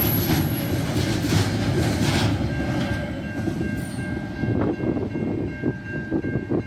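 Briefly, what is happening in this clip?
Freight train wagons rolling past a level crossing.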